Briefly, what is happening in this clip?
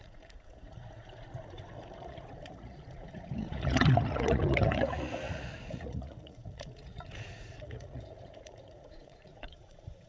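A scuba diver's exhaled bubbles from the regulator, heard underwater.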